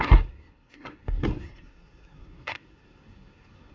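Plastic clacks and knocks from an Arrma Notorious RC monster truck's chassis and suspension being handled and set down: a loud clatter at the start, another knock over a second in, and a short click shortly before the end.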